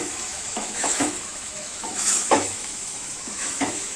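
Spatula stirring and turning moist tomato rice in a metal kadhai: a few short, soft scraping strokes over a faint steady sizzle.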